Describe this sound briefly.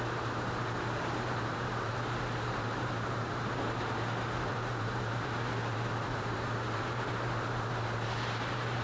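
Steady hum and hiss of car-body conveyor machinery and hall ventilation, with a constant low drone underneath.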